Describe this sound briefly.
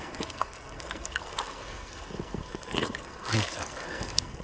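Sea water splashing and lapping close to the microphone in shallow, choppy water, with irregular splashes of varying strength.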